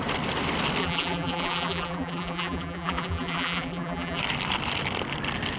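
Rustling and crinkling in several short bursts as a backpack and a clear plastic zipper bag are rummaged through by hand, over a steady hum of street traffic.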